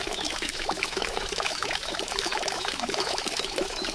Ottilienquelle, Paderborn, Deutschland - Ottilienquelle ueber Wasser
a fountain
of reciprocity
back and forth
appreciating
every offer of yours
never
complaining
about
one of your moves
or moods
a place for swimming
out in the open
sky
Nordrhein-Westfalen, Deutschland, 11 July